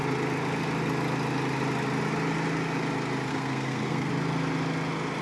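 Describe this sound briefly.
The 21 HP Briggs & Stratton engine of a riding lawn mower running steadily.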